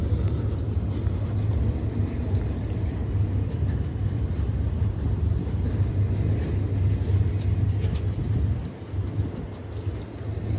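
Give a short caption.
Cars of a long welded-rail freight train rolling slowly past.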